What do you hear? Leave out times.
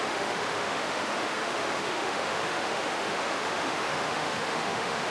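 Heavy rain pouring down, a dense, steady hiss that holds at the same level throughout.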